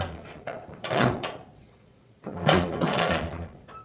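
Short clunks and scrapes of a steel gas tank being shifted against a truck's frame rails, in about four separate bursts.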